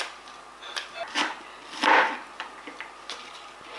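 Knife knocking on a plastic cutting board while working a red onion: a few scattered single taps, the loudest about two seconds in.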